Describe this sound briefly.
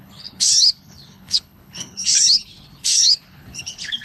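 Male olive-backed sunbird (sogok ontong, sriganti) singing in an agitated, aggressive bout. It gives long, rapid, high-pitched trills and chatter with short down-slurred notes, in repeated bursts broken by brief pauses.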